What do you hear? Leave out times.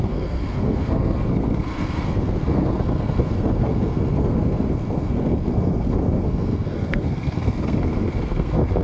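A vehicle driving up a dirt mountain road: a steady, loud low rumble of engine and road noise.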